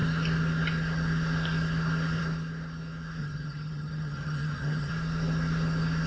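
Steady low hum of a small fan or electrical equipment, with a few faint ticks as a thin tool touches the circuit board while flux is applied.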